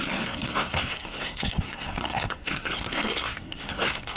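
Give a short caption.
Crumpled aluminum foil handled by fingers close to the microphone, crinkling and crackling irregularly.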